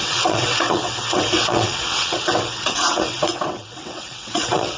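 Steel spoon stirring taro root (arbi) pieces through thick spice masala in a kadai, scraping and knocking against the pan about two or three times a second, over the sizzle of the oil. The strokes ease off briefly about four seconds in.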